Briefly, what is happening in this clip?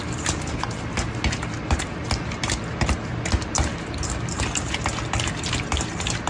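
Wet squelching and clicking of hands working raw chicken wings through a marinade in a stainless steel bowl, over a steady low hum.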